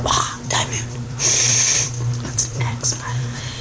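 A person whispering, with a long hushing hiss in the middle and a few sharp clicks, over a steady low hum.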